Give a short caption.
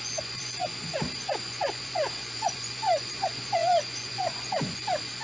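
A dog whining.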